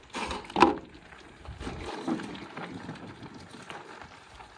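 Metal tongs handling a browned elk roast and setting it into a cast-iron Dutch oven of vegetables: a few soft knocks and scrapes, the loudest about a second in, and a sharp click near the end, over a low steady background hiss.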